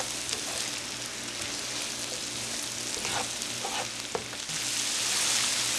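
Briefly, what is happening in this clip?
Ground sausage, sliced mushrooms and garlic sizzling in a skillet while a spatula stirs and scrapes them around the pan, with a few separate scraping strokes.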